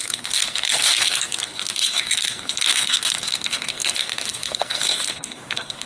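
Foil wrapper of a Pokémon XY Furious Fists booster pack crinkling and crackling as it is torn open by hand and the cards are pulled out. The crackle thins out about five seconds in.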